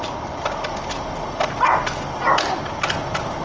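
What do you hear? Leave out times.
Sharp cracks of BB gun shots at irregular intervals, pellets striking a flip phone and the board behind it, with a dog barking repeatedly in between.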